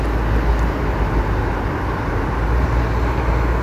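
Steady outdoor background noise: an even low rumble with a hiss above it and no distinct events.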